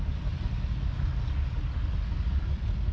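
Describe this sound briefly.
Valtra T150's 6.6-litre six-cylinder diesel engine idling steadily, a low even rumble.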